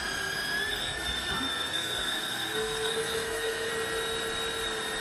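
Xenon HPW410 electric pressure washer running, its motor whine over the hiss of the water jet spraying a motorcycle wheel. The whine steps up in pitch about a second in, and a new lower tone joins near three seconds, as the variable pressure dial is turned up toward its maximum setting.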